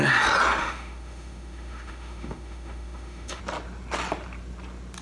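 A person biting into a soft Double Filet-O-Fish sandwich with a short, noisy rush of breath, then chewing quietly. A few faint clicks come near the end.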